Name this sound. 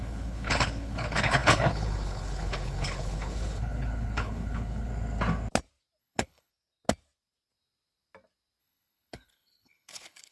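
wood chopping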